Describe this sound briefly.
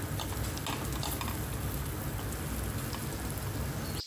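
Chicken frying and sizzling in a pan while being stirred, with irregular clicks of the spoon against the pan.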